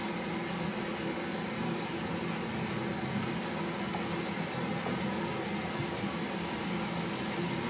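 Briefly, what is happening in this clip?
Steady hum and hiss of background room noise, re-recorded off a TV's speaker, with a few faint high clicks.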